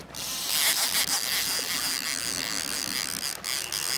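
Fishing reel's drag buzzing steadily as a hooked muskie pulls line off against it, starting just under a second in.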